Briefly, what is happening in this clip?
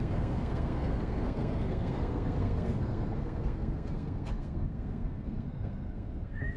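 Nilgiri Mountain Railway train's coaches rolling slowly past, a steady rumble with scattered clicks of the wheels over the rail joints.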